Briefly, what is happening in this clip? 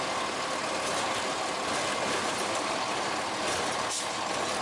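Peterbilt 520 garbage truck with a Heil STARR automated side-loader running at the curb: the engine and the arm's hydraulics run continuously with a steady high whine.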